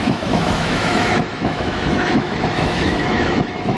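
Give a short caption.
Purple Keifuku Randen tram-style electric train passing close by at a level crossing, its wheels knocking and clacking over the rail joints. A steady ringing from the crossing's warning bell runs alongside.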